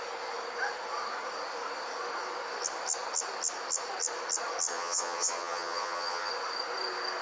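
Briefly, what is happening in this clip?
Evening insect chorus.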